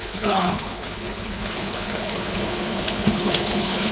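Potato and parsnip latkes shallow-frying in butter and sunflower oil in a stainless steel pan: a steady sizzle with a few faint pops.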